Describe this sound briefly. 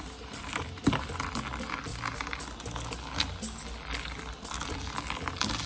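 Hot water poured from a glass kettle onto finely ground coffee in a paper-filtered Clever dripper: a faint pattering splash of water on the grounds.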